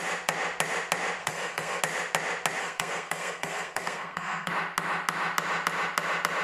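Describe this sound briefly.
Hammer driving small nails into the wooden box of a manual coffee grinder: a few separate taps.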